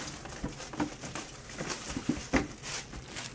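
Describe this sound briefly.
Cardboard Leaf Autographed Mini-Helmet box being handled and opened: scattered rustling, tearing and light taps of cardboard and packaging.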